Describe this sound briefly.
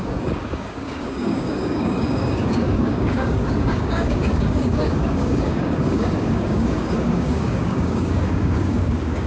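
Alstom Citadis tram pulling away from the stop and running past.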